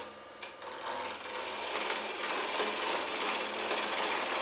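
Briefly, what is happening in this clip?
Wood lathe running while a turning chisel cuts into the spinning wood, a loud continuous rasping scrape of shavings being taken off.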